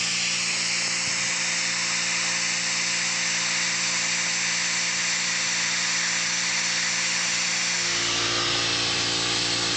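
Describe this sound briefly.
Stick (arc) welding on steel: the electrode arc crackles and hisses steadily.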